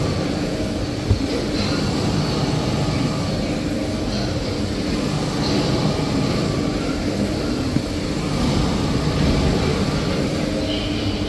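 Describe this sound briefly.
Band saw paper-log cutting machine running steadily: a constant machine hum with one steady tone, and a few brief sharp knocks along the way.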